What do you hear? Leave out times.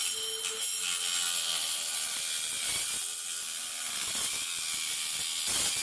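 Red Milwaukee Fuel cordless circular saw cutting through an aluminium square tube held in a vise. First the motor's steady whine.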